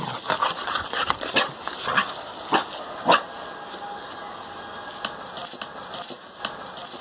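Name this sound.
dog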